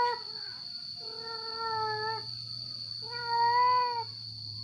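Male cat's mating call: long, drawn-out yowls, one ending just after the start and two more of about a second each. A steady high-pitched whine runs underneath.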